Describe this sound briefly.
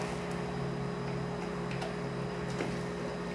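Spatula stirring a thick, heavy oat-bran batter in a bowl: soft squishing with a few sharp knocks of the spatula against the bowl.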